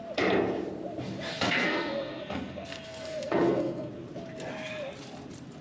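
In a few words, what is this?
knocks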